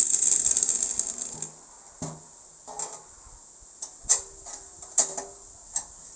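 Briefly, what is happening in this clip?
Angle grinder with a cutting disc cutting a slot in a steel plate.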